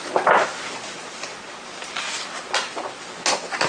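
Pages of a large paper booklet being turned and handled: irregular rustling swishes of paper with scattered sharp clicks and taps, the loudest a knock about half a second in.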